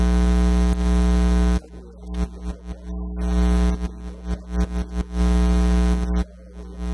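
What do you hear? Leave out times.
Loud, steady electrical mains hum: a buzzy, unchanging hum with many overtones.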